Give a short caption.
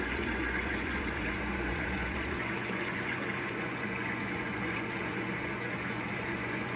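Avanti top-load washing machine filling: water streams steadily into the sudsy tub.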